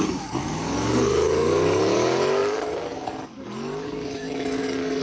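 Twin-turbo LS3 V8 in a Porsche Panamera drift car, revving hard through a drift. The engine note climbs for about two seconds, dips briefly about three seconds in, then holds steady at high revs.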